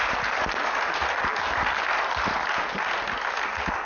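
Audience applauding, easing off slowly, with one sharper knock under a second in.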